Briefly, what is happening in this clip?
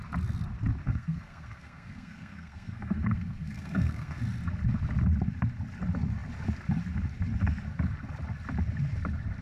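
Wind buffeting the microphone and water rushing past the hulls of a Nacra 6.0 sailing catamaran underway. A gusting low rumble carries throughout, with scattered sharp ticks and splashes.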